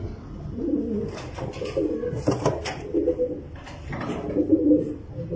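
Fancy domestic pigeons cooing: a run of low, repeated cooing phrases, the loudest a little before the end. A few sharp clicks come near the middle.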